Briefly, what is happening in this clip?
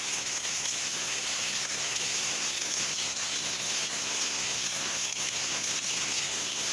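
Rain falling steadily on trees, a dirt yard and stone paving.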